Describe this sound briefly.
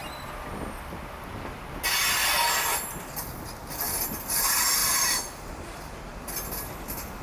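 High Speed Train (InterCity 125) moving through the station, its Mark 3 coaches rolling past over a steady low diesel rumble from the class 43 power cars.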